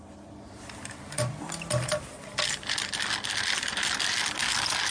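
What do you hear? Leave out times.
Vintage hand-cranked rotary egg beater being cranked.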